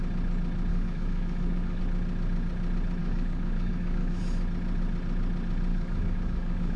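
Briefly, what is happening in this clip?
Backhoe loader's diesel engine idling steadily, heard from inside the cab.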